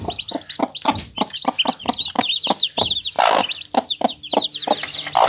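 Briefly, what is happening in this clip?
Newly hatched chicks peeping rapidly and continuously while a broody hen clucks in short repeated clucks.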